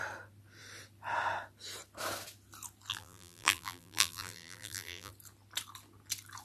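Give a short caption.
A person chewing a mouthful of chicken curry and chapati: wet mouth clicks and smacks coming irregularly.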